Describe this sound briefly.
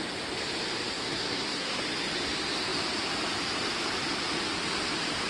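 Steady rush of water in a brimming stone irrigation canal, spilling over the canal's edge.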